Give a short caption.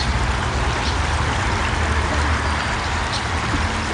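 Creek water running steadily over its bed.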